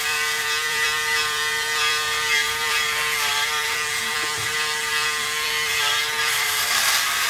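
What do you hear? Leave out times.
Braun Series 5 5018s electric foil shaver running steadily against the face and neck, a constant motor hum.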